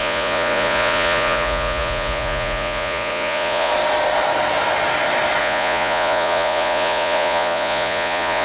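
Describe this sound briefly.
Parlux 3500 hair dryer blowing steadily, a rush of air with a steady whine from its fan.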